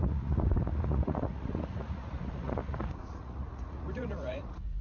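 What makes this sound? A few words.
wind noise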